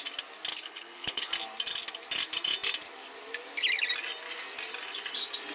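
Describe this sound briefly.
Steel shelf beams of a boltless rack being slotted into the keyhole holes of the steel uprights: irregular light metal clicks and knocks.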